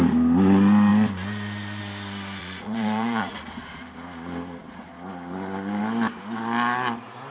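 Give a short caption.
Skoda Fabia R5 rally car's turbocharged four-cylinder engine revving hard, its pitch rising and falling quickly as the throttle is worked and gears change.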